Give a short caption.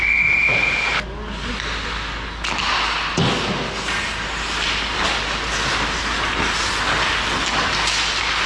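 Hockey game play.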